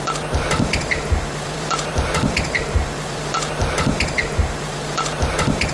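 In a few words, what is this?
clicks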